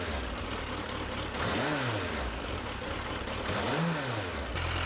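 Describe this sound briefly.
Suzuki Bandit motorcycle's inline-four engine: a click as the ignition key is turned on.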